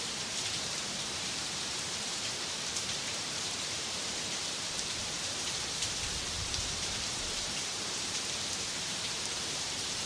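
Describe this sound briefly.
A steady, even hiss like rainfall, with faint scattered ticks.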